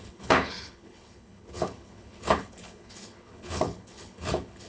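Large kitchen knife chopping onions on a wooden tabletop: a sharp knock of the blade against the wood every half second to a second.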